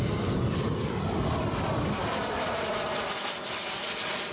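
Large radio-controlled scale Avro Vulcan jet model flying past: a steady rushing jet sound with a thin high whine that rises in pitch over the first two seconds. The deep rumble fades after about two and a half seconds while lower tones slowly fall.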